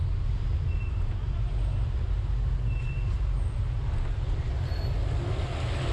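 Steady low rumble of wind on the camera microphone of a moving motorcycle, with the bike's running and road noise underneath.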